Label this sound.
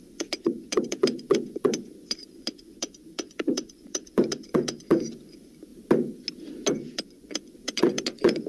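hammer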